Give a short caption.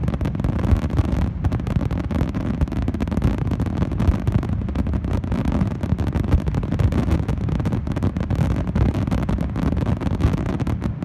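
Aerial fireworks shells bursting in a rapid, unbroken barrage.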